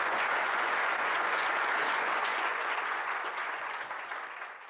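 Audience applauding, the clapping fading away steadily and cutting off at the end.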